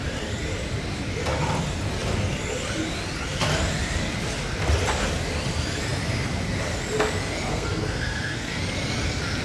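Several 1/12-scale GT12 electric RC pan cars racing on carpet, their electric motors whining up and down in pitch as they accelerate and brake. A few sharp knocks come through among the whining.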